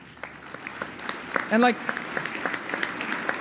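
Audience applause from a large crowd, growing louder over the few seconds.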